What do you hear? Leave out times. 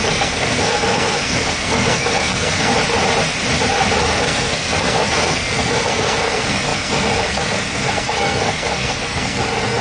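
A dog running on a treadmill (carpet mill): the belt and rollers run with a steady mechanical rumble and rattle under its paws, mixed with hissing panting.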